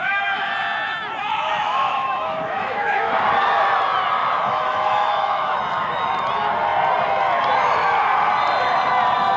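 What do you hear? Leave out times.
Many voices shouting and cheering at a football game, with no single clear speaker.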